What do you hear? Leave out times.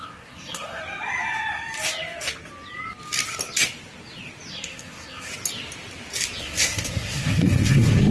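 Chickens clucking.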